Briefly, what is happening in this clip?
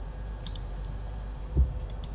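Scattered clicks of a computer mouse and keyboard, a few single clicks and quick pairs, over a steady low electrical hum.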